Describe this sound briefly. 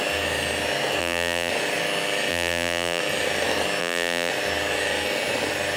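Anex electric beater running steadily, its motor whine even throughout, as it creams butter with powdered sugar for cake batter.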